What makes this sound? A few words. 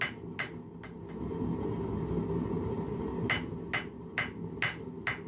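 hammer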